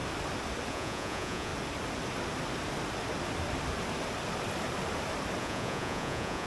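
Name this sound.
river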